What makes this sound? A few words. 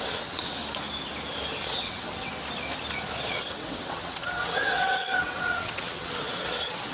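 rooster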